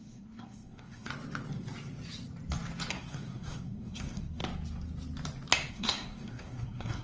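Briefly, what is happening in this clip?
A smartphone box and its contents being handled during unboxing: scattered knocks, clicks and rustles of packaging and the phone.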